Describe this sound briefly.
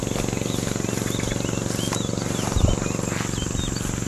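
A steady low mechanical hum.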